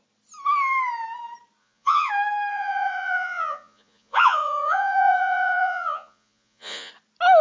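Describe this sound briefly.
A merle puppy howling.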